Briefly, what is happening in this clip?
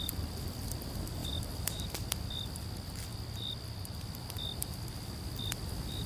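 Campfire burning with a low steady rumble and scattered sharp crackles and pops of the logs.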